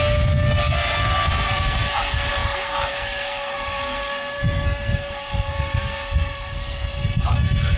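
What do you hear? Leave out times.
Electric VTOL quadplane's motors and propellers spinning up for takeoff, with a wavering, rising whine under a low rumble.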